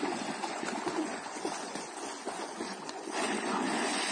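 Water splashing as several children swim and kick in a shallow stream, with heavier splashing from about three seconds in.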